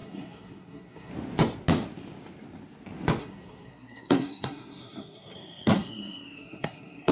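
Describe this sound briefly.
Fireworks display.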